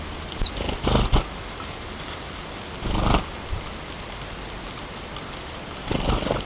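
House sparrows' wings whirring in short flurries, about five times, as the birds fly in and land at a ground feeder, the loudest near the end; a steady low hum lies underneath.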